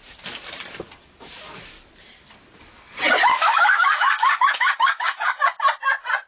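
Women breaking into loud, hearty laughter about three seconds in, in quick rapid pulses; near the end a held, tuneful note begins.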